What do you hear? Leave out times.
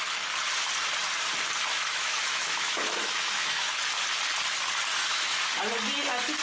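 Pieces of meat frying in oil in a frying pan: a steady sizzle with light crackling.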